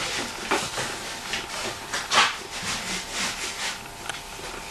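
A wooden lipping strip being slid and pressed along the edge of a curved worktop, between the clamps: a run of short rubbing and scraping sounds with light knocks, the loudest about two and a half seconds in.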